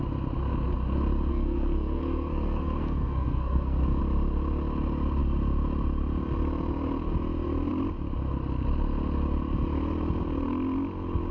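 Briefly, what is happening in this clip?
Dirt bike engine running under way over a rough dirt trail, its pitch rising and falling with the throttle, with the clatter of the bike over bumps.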